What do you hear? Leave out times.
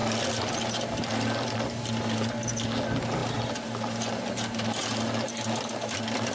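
Case compact track loader's diesel engine running with a steady low drone and a rapid mechanical clatter as the machine digs a footing trench with its bucket.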